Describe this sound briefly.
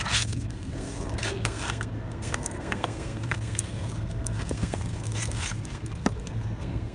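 Close handling noise of items being picked over on a shop shelf.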